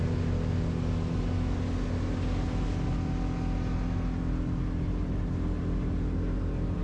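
Motorboat engine running steadily at cruising speed with the boat planing, over the rush of water along the hull.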